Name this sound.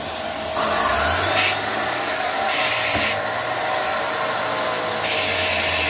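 vacuum cleaner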